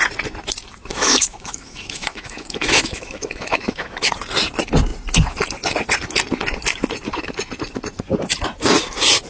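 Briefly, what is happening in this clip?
Close-up eating sounds: noodles and spicy broth taken in from a spoon and chopsticks, wet chewing, and utensils scraping a ceramic bowl, in irregular bursts.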